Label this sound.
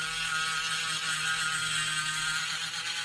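mini grinder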